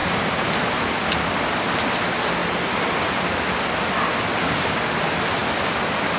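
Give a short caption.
Steady rain falling, an even hiss throughout, with a few sharp clicks over it.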